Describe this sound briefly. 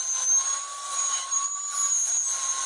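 Angle grinder running steadily with a high whine, grinding down weld on the steel toothed sector gear of a car power-window regulator; its pitch wavers slightly as it bites.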